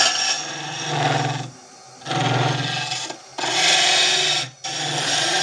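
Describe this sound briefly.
Wood lathe spinning an end-grain blank while a hollowing tool with a limiter cuts into it: a loud rasping, scraping cut in a series of passes broken by brief pauses as the tool is drawn back.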